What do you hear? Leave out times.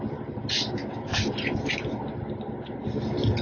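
Black cardstock being handled on a cutting mat: flaps folded over and slid into place.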